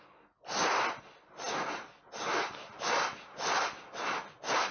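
A man imitating a train's chugging with his mouth, blowing voiceless 'cha-fa' puffs of air through a hand cupped at his lips. One long hiss is followed by a run of rhythmic puffs that speed up to about two a second, like a train pulling away.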